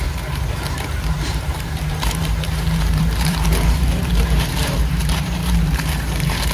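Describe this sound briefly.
Clear plastic packaging bag crinkling and crackling as hands pull it open.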